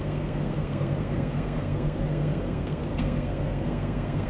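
Steady low hum, with a couple of faint ticks about three seconds in.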